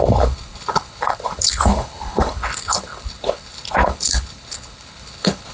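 Close-miked mouth sounds of someone chewing a mouthful of soft donut washed down with milk: a series of irregular wet clicks and smacks.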